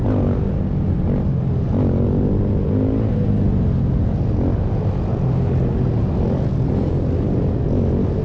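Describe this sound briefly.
Sport ATV engine running hard under the rider.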